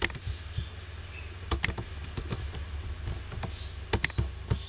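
Computer mouse and keyboard clicks: a few sharp clicks, some in quick pairs like double-clicks, with lighter key taps between them, over a steady low hum.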